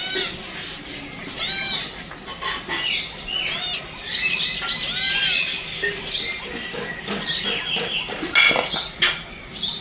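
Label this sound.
cat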